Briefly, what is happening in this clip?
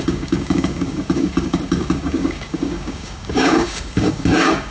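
Marker pen writing on a sheet of paper: a run of short, quick scratchy strokes as letters are formed.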